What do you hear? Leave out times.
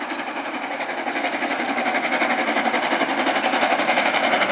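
Four-cylinder LMS Princess Royal Pacific steam locomotive 6201 Princess Elizabeth approaching under steam, growing steadily louder as it comes out of a tunnel.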